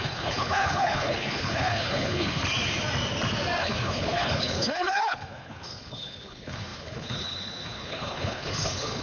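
Basketball game on a hardwood gym floor: the ball bouncing, short sneaker squeaks and players' voices, echoing in a large hall. A sharp pitched squeal rises and falls just before the middle, and the sound gets quieter after it.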